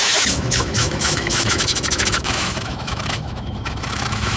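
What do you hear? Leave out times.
Trigger spray bottle of degreaser spraying onto a plastic battery tray.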